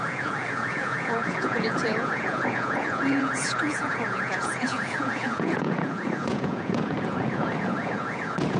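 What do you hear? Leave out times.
Firework shells bursting with sharp bangs.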